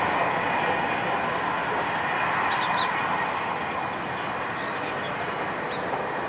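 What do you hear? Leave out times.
Distant jet airliner engines: a steady rushing roar with a faint whine, slowly fading.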